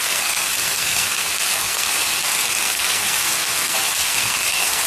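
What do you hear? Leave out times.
Steady rain hiss with a frog calling over it: short rising chirps repeated in runs, with brief pauses between runs.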